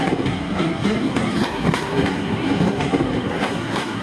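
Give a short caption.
Siemens electric suburban train rolling into a platform, its wheels clicking over rail joints, louder as it draws near.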